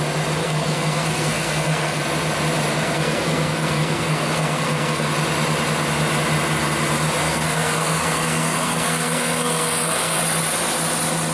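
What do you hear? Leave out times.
Diesel train engine running at a steady pitch, a constant low hum over a broad mechanical noise.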